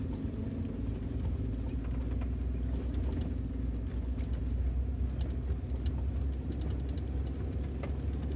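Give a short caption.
An off-road 4x4's engine running steadily at low speed on a rutted dirt track, with a deep rumble.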